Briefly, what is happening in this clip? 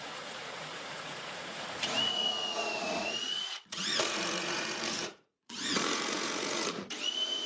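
A bandsaw runs with a steady hum as it cuts a stack of two taped-together wooden pieces.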